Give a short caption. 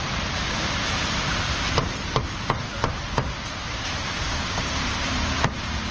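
Large knife chopping roast beef.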